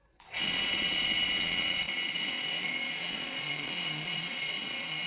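Bench grinder fitted with a red non-woven abrasive wheel, running with a steel cleaver blade pressed against it for polishing: a steady whine that cuts in abruptly about half a second in.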